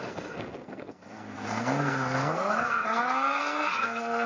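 Rally car engine pulling hard through the gears. After a rough rush of engine and gravel in the first second, the pitch climbs, drops at an upshift about three seconds in, climbs again and drops at another shift near four seconds.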